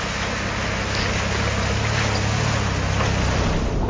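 A four-wheel-drive ute's engine running steadily as it drives through a shallow creek ford, with the rush and splash of water around the wheels, slowly growing louder.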